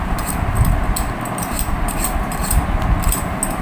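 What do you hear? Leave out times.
Irregular light clinking and rattling, over a steady low hum.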